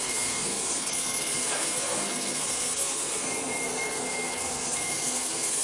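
High-speed tape slitting and rewinding machine running, slitting a wide roll of paper tape into narrow rolls: a steady mechanical drone with a thin, steady high whine over it.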